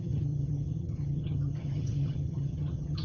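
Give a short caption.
Eating sounds from boiled crawfish: shells cracked and peeled with gloved hands, with scattered wet clicks and snaps.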